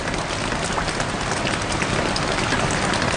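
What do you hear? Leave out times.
Steady heavy rain: a dense, even hiss of countless drops.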